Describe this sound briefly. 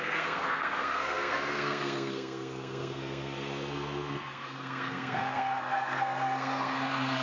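Several cars passing a racetrack one after another under hard acceleration, engines climbing in revs and dropping in pitch at each upshift, several times over.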